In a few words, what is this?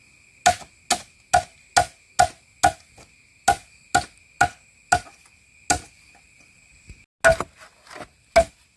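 chopping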